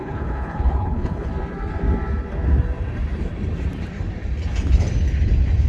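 Norfolk Southern freight train's hopper cars rolling past slowly, with a steady low rumble and wheel clacks. A train horn chord sounds at the start and fades out about two and a half seconds in.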